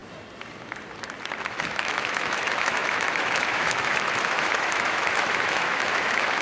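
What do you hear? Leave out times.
Large indoor arena crowd applauding.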